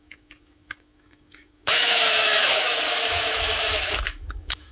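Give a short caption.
Hikoki DV18DBXL 18 V brushless cordless drill test-run briefly after its stripped low-gear housing is replaced.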